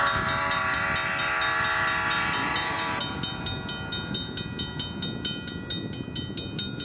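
Locomotive horn of the approaching Wabash F7A-led train, one long blast of about three seconds starting just under half a second in. A grade-crossing bell dings steadily at about four strokes a second throughout.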